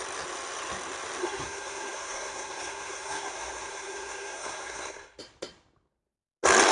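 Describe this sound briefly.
Black+Decker 4-in-1 sports blender running steadily on a load of apple slices, pomegranate and two ice cubes with no water, failing to grind it: the dry fruit stays stuck above the blades for lack of liquid.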